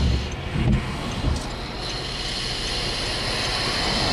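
Car driving on a wet road, heard from inside the cabin: a steady low rumble of tyres with a few low thumps in the first second and a half, then a wet tyre hiss that swells in the second half as another car comes alongside.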